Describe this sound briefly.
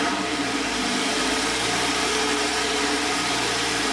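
Porsche 981 Boxster's 2.7-litre flat-six engine starting.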